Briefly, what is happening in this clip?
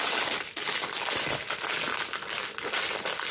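Packaging of a rolled diamond painting kit being unwrapped by hand, crinkling and tearing in irregular bursts with short pauses.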